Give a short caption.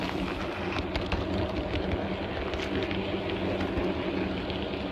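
Miniature garden-railway train running along the track: a steady hum from the running gear, with scattered clicks and rattles from the wheels on the rails.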